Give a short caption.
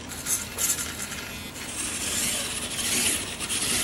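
Small RC car's electric motor and 3D-printed plastic gear drive whirring in a series of short runs as the car drives on a wooden tabletop.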